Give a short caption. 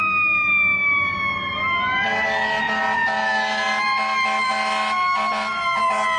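Sirens on fire apparatus responding: several wailing sirens rising and falling over one another.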